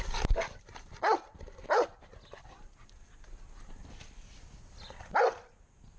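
A dog barking three times in short single barks: two close together a little over a second in, and a louder third one about five and a half seconds in.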